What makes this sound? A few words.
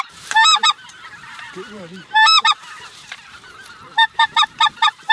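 goose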